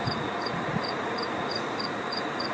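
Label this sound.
cricket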